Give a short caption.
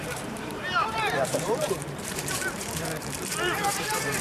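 Scattered distant shouts and calls from rugby players around a ruck.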